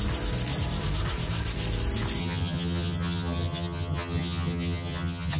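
Hand wire brush scrubbing a plastered exterior wall in quick back-and-forth strokes, the steel bristles scratching the old paint off in the rubbing-down before repainting.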